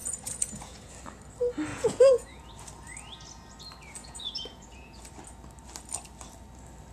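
Staffordshire Bull Terrier snapping its jaws at the air, a scatter of soft clicks and taps, with a brief voice-like sound about one and a half seconds in.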